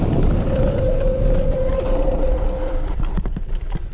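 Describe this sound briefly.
Loud, steady wind buffeting and rumble from a mountain bike riding a downhill trail.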